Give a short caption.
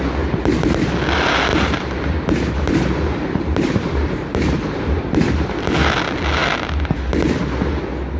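Aerial fireworks bursting in the sky: a quick, irregular run of sharp bangs, with stretches of hiss between some of them.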